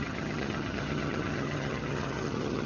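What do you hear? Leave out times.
Farm tractor's diesel engine chugging steadily as the tractor, towing a trailer, drives up and passes close by.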